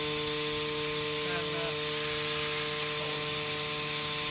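Stama MC 331 Twin vertical machining centre's spindles running at a steady speed of about 9,000 rpm, giving a steady whine made of several tones held at one pitch.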